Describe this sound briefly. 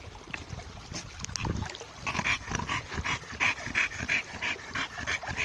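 American Bully dog panting in rhythmic bouts while wading in shallow water.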